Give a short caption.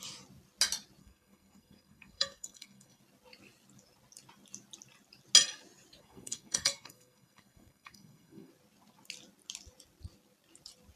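Metal forks clinking and scraping against ceramic plates, a dozen or so sharp clicks at irregular intervals, with quiet chewing in between.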